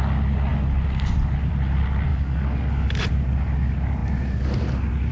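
A steady low rumble and hum with no change in level, with a couple of faint short knocks about one and three seconds in.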